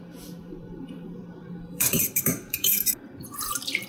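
Water poured from a small glass into a stainless steel saucepan onto a raw egg, splashing and trickling in uneven spurts, with small clinks. The pour starts about halfway in, after a faint steady hum.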